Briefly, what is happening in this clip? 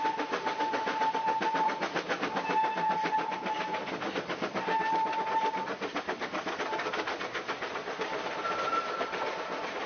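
Two Vale of Rheidol narrow-gauge 2-6-2T steam tank locomotives, Nos. 7 and 8, working a double-headed train: a rapid run of exhaust beats grows louder as they approach and pass.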